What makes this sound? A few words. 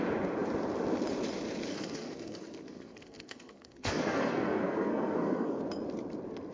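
gunshot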